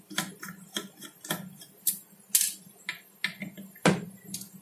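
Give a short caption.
Screwdriver clicking and ticking against the screws of a Seagate FireCuda hard disk's circuit board as they are undone: irregular light taps, with a faint steady low hum underneath.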